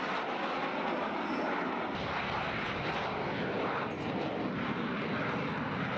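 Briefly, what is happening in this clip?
Jet engine noise from A-6 Intruder attack jets flying past.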